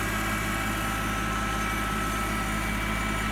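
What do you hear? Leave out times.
Kubota L3901 tractor's three-cylinder diesel engine running steadily, heard from the operator's seat as the tractor carries pallets on its loader forks.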